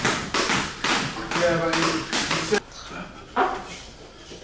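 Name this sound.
jump rope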